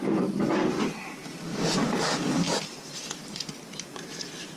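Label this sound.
hand tools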